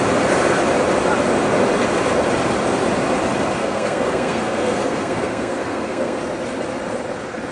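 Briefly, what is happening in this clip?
Electric-hauled passenger train rolling across a railway bridge.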